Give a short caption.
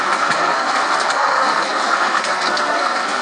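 Ride-on miniature railway train running along the track.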